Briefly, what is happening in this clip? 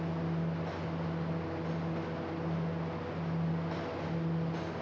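NJ Transit push-pull commuter train pulling out under ALP-46A electric locomotive power: a loud, steady electric hum and drone with several fixed higher tones.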